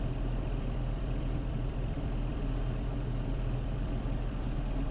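Tractor engine running steadily, heard from inside the cab, driving a round baler through the PTO while the baler takes in net wrap around a finished bale.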